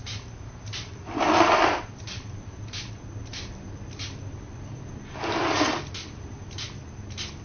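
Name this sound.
spray gun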